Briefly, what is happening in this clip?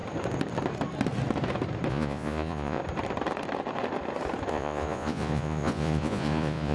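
Aerial fireworks barrage: shells bursting in rapid, overlapping succession, a dense continuous run of booms and sharp cracks with no pause.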